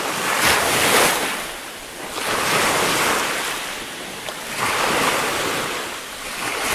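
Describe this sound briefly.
Ocean waves breaking on a shore.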